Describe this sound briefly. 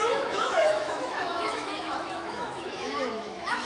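Overlapping chatter of several people talking at once, children's voices among them, with no single voice clear.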